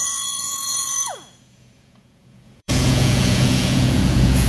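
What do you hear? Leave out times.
Pneumatic hand grinder whining at a steady high pitch on a stainless exhaust pipe.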